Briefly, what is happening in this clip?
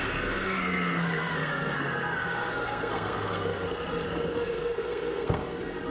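Yato cut-off saw for metal spinning up and grinding through a square steel tube with its cutting disc, throwing sparks.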